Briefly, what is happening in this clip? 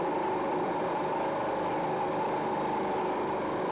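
Steady mechanical drone of a ship's engine and machinery heard from the bridge, several constant hums over a wash of wind and sea noise.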